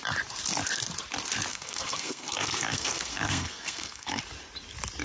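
A feral hog squealing and grunting in short, repeated bursts as it is caught and held down by hand.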